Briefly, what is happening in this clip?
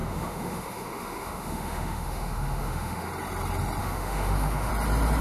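Heavy truck engines running.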